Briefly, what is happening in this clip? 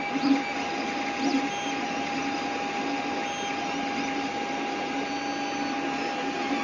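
Creality CR-X dual-extruder 3D printer printing: its motors whir in shifting pitches as the print head moves, over a steady high tone.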